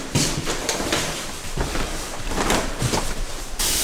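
Irregular knocks and clicks of an apartment door being opened. About three and a half seconds in, a steady hiss comes in.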